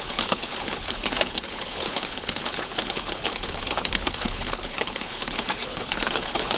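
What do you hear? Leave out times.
Heavy rain hitting a car's roof and windshield, heard from inside the cabin as a dense, steady patter of drops.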